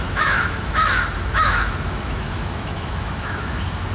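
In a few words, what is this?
crow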